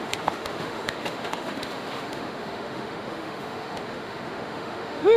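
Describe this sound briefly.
Shallow mountain creek running over rocks, a steady rushing.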